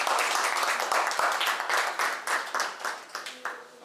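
Audience applauding: a dense run of handclaps that thins out and dies away near the end.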